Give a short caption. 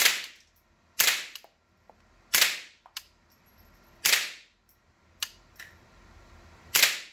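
Semi-automatic AR-15 rifle firing .22LR through a conversion bolt.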